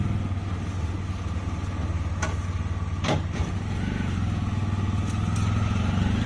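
Auto-rickshaw's small engine running steadily while the three-wheeler drives along, heard from inside its open cabin, with a couple of sharp knocks a few seconds in.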